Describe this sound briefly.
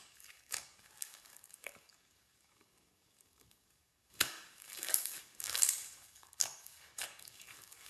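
Hands squishing, stretching and folding clear slime packed with foam beads and glitter.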